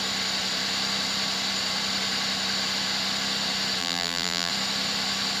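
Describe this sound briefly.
2005 Chevrolet Impala's V6 engine idling steadily with the hood open.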